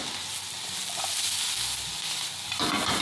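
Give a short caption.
Onion, cooked potato, trout chunks and spring onions frying in a non-stick pan with a steady sizzle.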